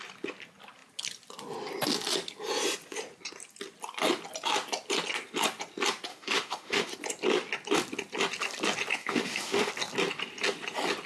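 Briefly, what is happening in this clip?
Close-up eating sounds of a person slurping and chewing instant noodles, with crunchy bites.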